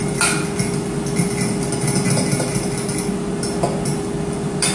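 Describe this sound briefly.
Metal spoon clinking and scraping against a small glass bowl in irregular ticks while stirring a thick yogurt and blue-cheese dressing.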